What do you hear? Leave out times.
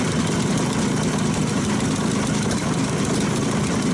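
Old Nagase diesel stationary farm engine running steadily.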